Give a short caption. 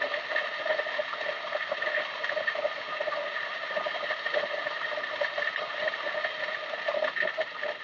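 DF64V grinder's 64 mm flat burrs grinding coffee beans at 600 RPM on a fine setting.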